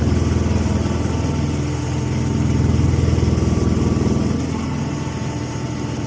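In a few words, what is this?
baler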